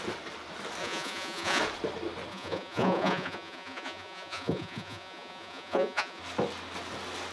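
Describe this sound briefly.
A cardboard box being opened by hand and its folded inflatable and plastic wrapping pulled out: scattered knocks and scrapes of cardboard, with stretches of rustling packaging.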